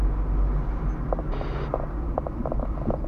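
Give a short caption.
Car interior and road noise heard through a dashcam microphone while driving slowly on a rough village road: a steady low rumble.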